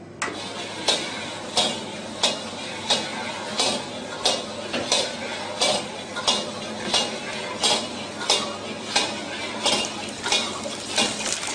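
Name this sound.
stir-fry machine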